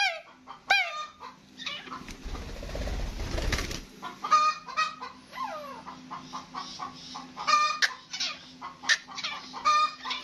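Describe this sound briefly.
Gray francolin calling over and over, loud short notes repeated in quick phrases with brief pauses.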